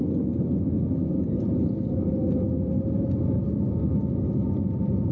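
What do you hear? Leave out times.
Cabin noise of an Airbus A321neo with Pratt & Whitney geared turbofan engines, heard from a window seat over the wing: a steady rumble.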